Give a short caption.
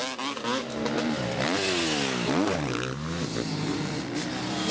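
Motocross dirt bike engines racing at high revs, the pitch falling and climbing again several times as the throttle is closed and reopened, with more than one bike heard at once.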